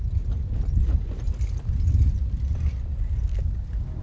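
Wind buffeting the microphone in a low, gusting rumble, with scattered light clicks and rattles as the loaded touring bicycles roll over the level crossing.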